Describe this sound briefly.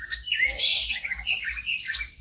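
Baby macaque giving a run of short, high squealing calls that glide up and down in pitch.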